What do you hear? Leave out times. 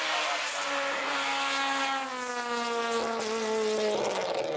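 Honda Civic hill-climb race car in the 1600 cc class accelerating hard uphill.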